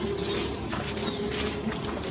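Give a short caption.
Outdoor ambience: a steady low hum, with a few short bird chirps above it and scattered light clicks and rustles.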